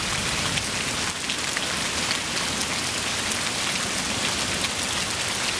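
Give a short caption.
Steady heavy rain pattering on a concrete pad and wet ground, with thunder rumbling low underneath.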